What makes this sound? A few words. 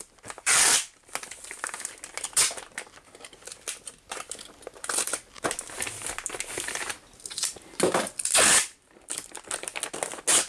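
plastic sheeting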